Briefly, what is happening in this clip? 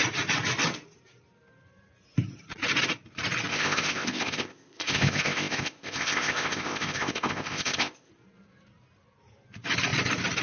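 Hand sanding.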